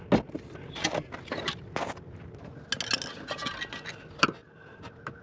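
Irregular clicks, knocks and scraping of hands working at the plastic safety-lock electrical plug of a car's EVAP vent valve, which has not yet come loose.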